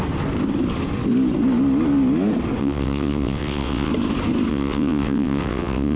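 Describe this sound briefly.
Beta RR enduro motorcycle engine running hard, its pitch rising and falling repeatedly as the throttle is opened and closed.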